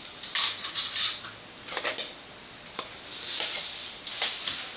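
Scattered light clicks, taps and rustles of small plastic handheld meters being handled and moved.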